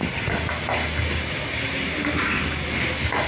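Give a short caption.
Wooden rolling pin rolling out a disc of stiff dough on a wooden rolling board, giving irregular light clicks and knocks as the pin rolls and shifts on the board.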